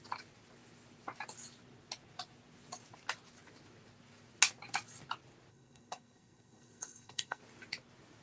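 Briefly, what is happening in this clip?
Scattered small clicks and taps of glue dots being pressed by hand onto a thin wooden tree cutout on a craft mat.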